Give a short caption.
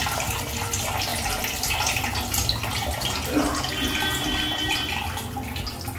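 Soaking water pouring off a bowl of soaked basmati rice into a steel bowl below, the stream thinning to a trickle with scattered drips.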